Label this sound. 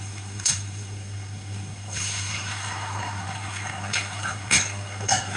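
frying pan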